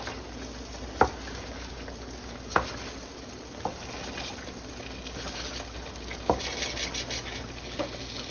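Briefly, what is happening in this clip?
Egg pancake with onion and bell pepper sizzling in a nonstick frying pan, with a wooden spatula now and then tapping and scraping against the pan.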